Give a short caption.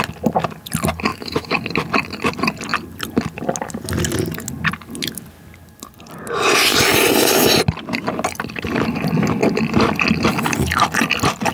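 Close-miked chewing and wet mouth sounds of a man eating pork-neck steak and curry rice, with a wooden spoon scraping and clinking in the bowl.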